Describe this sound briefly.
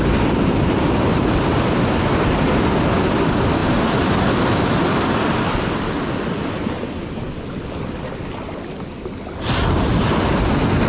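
Waves breaking and washing on a beach, with wind on the microphone. The noise swells and falls.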